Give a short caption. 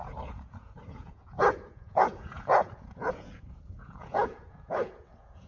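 Dogs, a Rottweiler and a Staffordshire bull terrier, barking during rough play. The short barks come in clusters.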